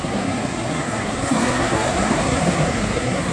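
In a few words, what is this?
ocean waves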